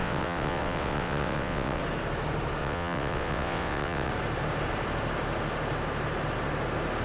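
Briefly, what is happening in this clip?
GEA vertical feed mixer running steadily with a constant low hum, mixing silage with cattle-feed pellets.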